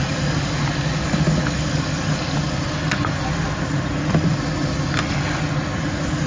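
A ladle stirring curry in a stainless steel pot, with a few light clicks of the ladle against the pot over a steady low mechanical hum.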